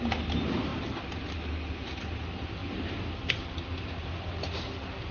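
Steady low room hum with a few light clicks of a charging cable and connectors being handled and plugged into a USB charger, and one sharp click about three seconds in.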